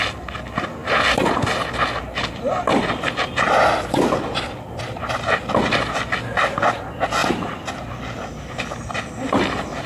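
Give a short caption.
Tennis rally on a clay court.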